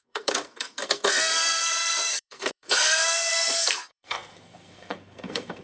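Cordless power screwdriver backing screws out of a portable air conditioner's back panel. It runs twice, each time for about a second, its pitch rising as it spins up and falling as it stops. Light clicks of handling come between the runs and after them.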